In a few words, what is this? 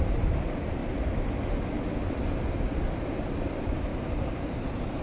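wind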